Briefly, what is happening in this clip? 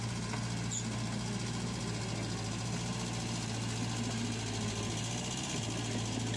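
Hanix H45A mini excavator's diesel engine running steadily under hydraulic load while it digs and spreads wet soil, its note rising and falling a few times.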